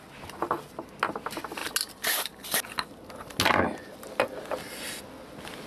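Plastic heater-hose coupler being handled and moved about on a wooden bench: scattered sharp clicks, knocks and light scrapes. A steady low hum comes in near the end.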